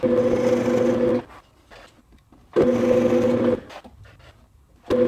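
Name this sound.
drill press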